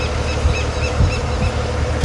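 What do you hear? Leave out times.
Truck-mounted crane's engine running steadily at a low hum.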